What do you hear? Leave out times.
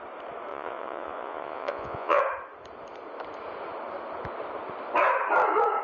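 Rhodesian Ridgeback barking.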